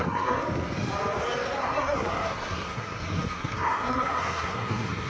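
Heavy diesel engine of a container tractor-trailer running at low speed as the rig manoeuvres, with people's voices talking over it.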